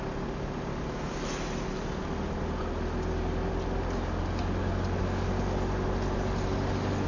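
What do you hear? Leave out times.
Car engine and road noise heard from inside a moving car: a steady low drone whose pitch shifts a few times as the car changes speed, with two brief swishes along the way.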